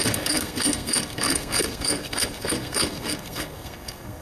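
Steel forcing screw of a hand-held VW axle bearing puller being turned out by hand, giving an even run of light metallic ticks, about five a second, that stops about three seconds in.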